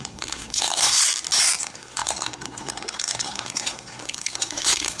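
Foil wrapper of a Pokémon trading-card booster pack crinkling and tearing as it is torn open by hand. The crackles come quick and irregular and are loudest a second or two in.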